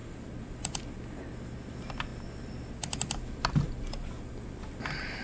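Scattered clicks of computer keys: a pair a little over half a second in, a quick run of four about three seconds in, then single clicks, over a faint steady hum.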